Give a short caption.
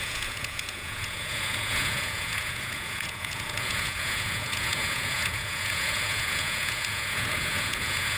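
Water rushing and hissing past a windsurf board as it sails over choppy water, with wind buffeting the boom-mounted camera.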